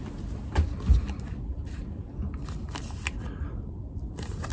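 Small clear plastic bags holding pin badges rustling and crinkling as they are handled, with a few light clicks.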